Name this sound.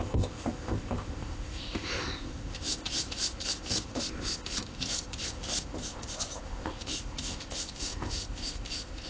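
paintbrush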